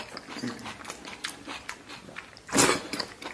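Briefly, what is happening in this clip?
Close-miked eating: a person chewing oyster mushrooms from a tomato noodle soup.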